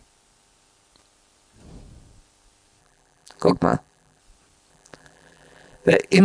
Sound effects > Human sounds and actions
Regenbogen - German language
for free. Wer immer nur schwarz-weiss denkt, wird nie einen Regenbogen sehen. (This German language).
language, talk